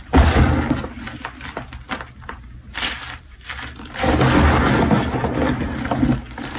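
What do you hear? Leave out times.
Hands crushing and crumbling blocks of reformed gym chalk in a tub of loose chalk powder: dry crunching and crumbling in irregular bursts, with brief quieter pauses between squeezes.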